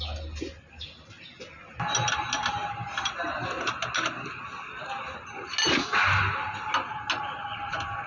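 Steel spanners clicking and clinking against the adjusting nuts of a truck's clutch pushrod as they are fitted and worked to reset the clutch adjustment. The sound is a scatter of sharp ticks, with louder clanks about six seconds in and near the end. A steady background hiss sets in about two seconds in.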